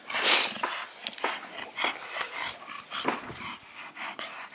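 American bully dog panting hard, quick uneven breathy gasps about two a second, the loudest just under a second in.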